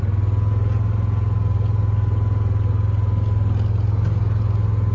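Small farm vehicle's engine running steadily while driving across grass: a loud, even low drone with a faint steady whine above it.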